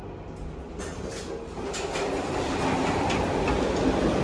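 Subway train rumbling in the station, getting louder from about two seconds in, with a few light clicks and rattles over it.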